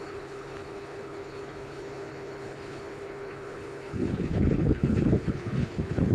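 A steady mechanical hum with a low tone, like a running fan. About three and a half seconds in, it gives way suddenly to louder, uneven low rumbling of air buffeting the microphone.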